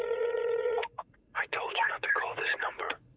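Telephone ringing tone heard on the line of a flip phone: one steady tone held for about a second, ending in a click as the call is answered. A voice follows.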